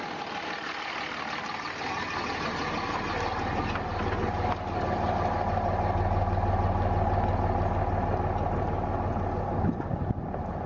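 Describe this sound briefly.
Pickup truck carrying a truck camper pulling away on a gravel road.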